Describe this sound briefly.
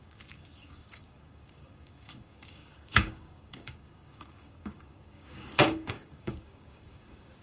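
Raw sea bass fillets being handled in a stainless steel tray and on a plastic cutting board.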